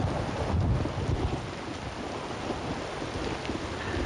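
Heavy rain pouring down, with a low rumble of thunder that swells within the first second and a half and then fades back into steady rain.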